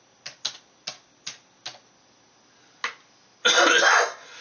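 Single key clicks on a computer keyboard, a handful of them spaced out over the first three seconds, then a loud cough about three and a half seconds in.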